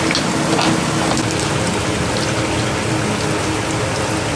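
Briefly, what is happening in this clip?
Steady hiss of a street-food stall kitchen.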